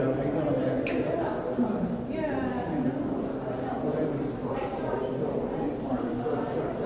neoscenes: before Memorial
Memorial for Garrison Roots